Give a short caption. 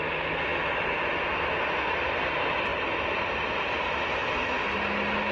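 Airbus A320-214's CFM56-5B turbofan engines running steadily at low power as the airliner taxis and lines up: an even jet whine and hiss with a low hum that wavers slightly in pitch.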